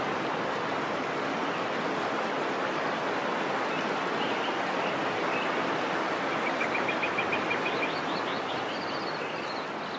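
Steady rush of running water with small birds chirping over it, including a quick run of chirps past the middle; the ambience fades down near the end.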